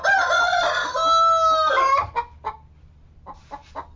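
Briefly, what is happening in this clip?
A run of separate animal calls.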